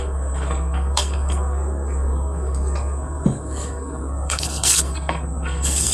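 Food being scooped and scraped with a plastic spatula from a glass serving bowl onto plates, with a few light clicks and knocks of dishes being moved. A steady low hum runs underneath.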